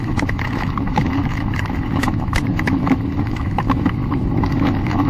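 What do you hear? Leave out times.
Dirt bike engine running steadily as the bike rides a rough muddy trail, with many quick irregular knocks and rattles from the bike bouncing over the ground.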